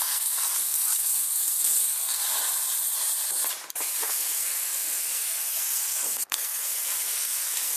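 Plasma cutter running with a loud, steady hiss as it cuts through the car body's sheet metal. It breaks off briefly about three and a half seconds in, and again for an instant about six seconds in.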